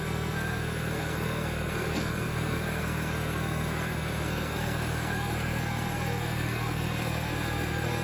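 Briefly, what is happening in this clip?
Heavy machinery engine running steadily at low, even speed.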